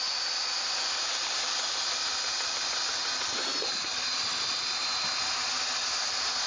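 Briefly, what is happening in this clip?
Power drill spinning a mixing paddle through sheetrock joint compound thinned with water in a bucket.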